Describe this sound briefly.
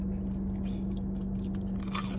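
Close-up mouth sounds of chewing and biting into breaded fried buffalo chicken bites, with wet clicks and light crunching, over a steady low hum.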